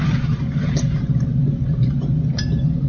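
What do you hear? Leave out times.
Close-up eating sounds: chewing, with light clicks of a metal fork against a plate, over a steady low room hum.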